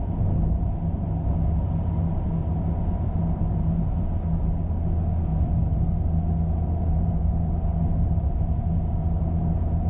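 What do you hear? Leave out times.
Car driving at a steady speed, heard from inside the cabin: a constant low drone of engine and road noise.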